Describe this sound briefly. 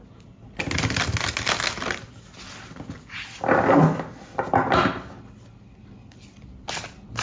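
A deck of large glossy tarot cards being shuffled by hand.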